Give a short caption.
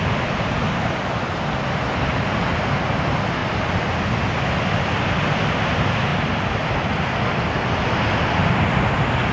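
Ocean surf breaking on a sandy shore: a steady, unbroken rush of waves.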